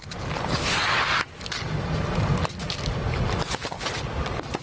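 A pickup truck's tyre rolling over a row of foil juice pouches, bursting them and spraying juice, over the low rumble of the truck. A hissing spray is loudest in the first second and a half, and the sound breaks off abruptly and restarts about one and a half seconds in.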